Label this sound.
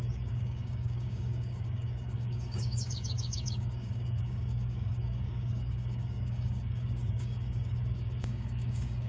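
songbird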